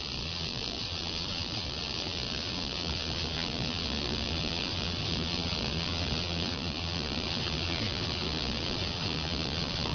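Steady road and wind noise from a vehicle moving along a street: a constant rushing hiss over a low hum.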